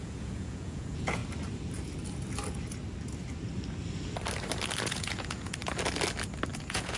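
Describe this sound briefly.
Plastic snack bag crinkling as it is handled and pulled open.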